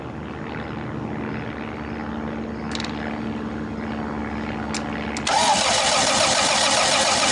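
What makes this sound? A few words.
aircraft engine starter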